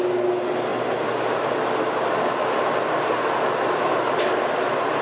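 Three large industrial box fans running and coming up to speed, giving a loud, steady rush of air with a motor hum.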